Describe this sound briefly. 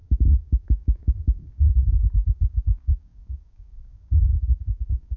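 Muffled underwater sound picked up by a submerged camera: a low rumble with irregular clusters of dull thuds from water moving against the camera as the swimmer moves.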